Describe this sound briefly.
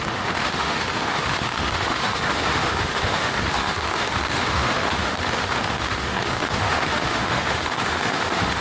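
Heavy rain falling in a steady downpour, an even hiss of drops that stays level throughout.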